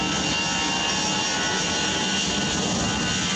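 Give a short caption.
Airbus A320-214's twin CFM56 turbofan engines at takeoff power as the jet rolls down the runway and passes close by.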